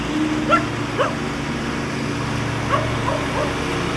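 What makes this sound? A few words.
truck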